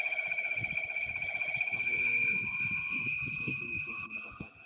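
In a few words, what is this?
inverter alarm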